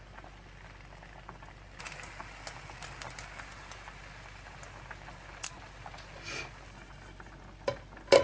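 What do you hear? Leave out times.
Egg and fried rice frying quietly in a nonstick pan while a wooden spoon folds the omelet, with light scrapes and taps.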